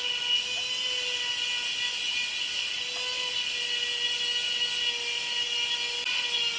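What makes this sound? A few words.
orbital sander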